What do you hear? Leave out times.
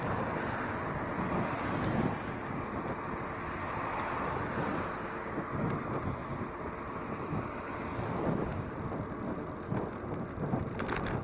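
Steady wind rush over the microphone and road noise from an electric scooter riding along a road in car traffic.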